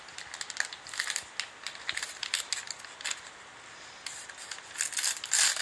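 Gift wrapping paper crinkling and tearing as small hands pull it open: irregular rustles that grow busier and louder in the last couple of seconds.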